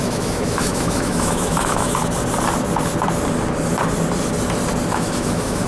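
Handheld whiteboard eraser rubbing back and forth across a whiteboard, wiping off marker, with small knocks and ticks now and then.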